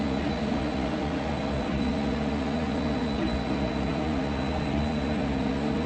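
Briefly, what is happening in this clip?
Home-built CoreXY 3D printer printing.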